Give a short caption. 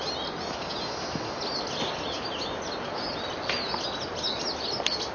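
Many small birds chirping and twittering without a break, over a steady background noise, with a few sharp clicks.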